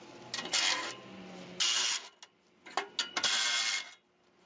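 Ratchet wrench clicking in about three short bursts, each stroke a rapid run of pawl clicks, as 12 mm skid plate bolts are being loosened.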